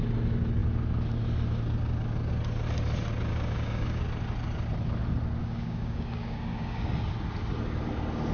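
Engine idling steadily with a low, even hum, likely farm machinery, with a few light knocks as plastic plug trays of strawberry plants are handled.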